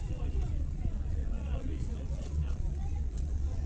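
People's voices talking over one another, over a steady low rumble.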